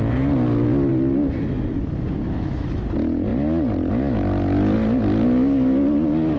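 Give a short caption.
Motocross bike engine revving hard, its pitch rising and falling over and over as the rider accelerates, shifts and backs off around the track.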